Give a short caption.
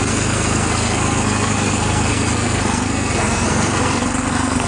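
Tractor's diesel engine running steadily under load as the tractor is driven across a harvested paddy field, heard from the driver's seat.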